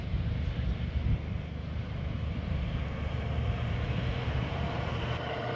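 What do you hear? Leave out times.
Steady low hum of an idling car engine.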